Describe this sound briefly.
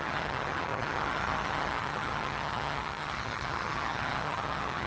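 Airplane engines running as aircraft move at the airport.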